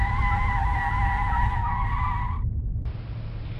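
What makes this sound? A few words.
car tires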